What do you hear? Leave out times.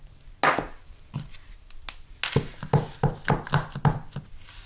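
Clear acrylic stamp block with a photopolymer stamp being tapped onto a black ink pad and pressed down onto cardstock on the desk.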